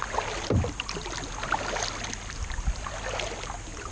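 Kayak paddle strokes on calm water: soft splashes and drips from the paddle blades, with one sharp knock a little under a second in.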